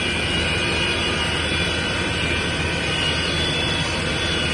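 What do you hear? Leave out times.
Continuous foam production line machinery running: a steady, even roar with several constant whining tones that holds unchanged throughout.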